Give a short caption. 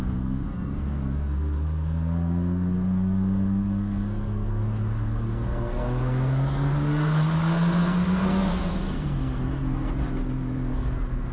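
Big-single-turbo MKIV Toyota Supra's 2JZ straight-six with a straight-piped exhaust, heard from inside the cabin. It runs at steady revs while cruising.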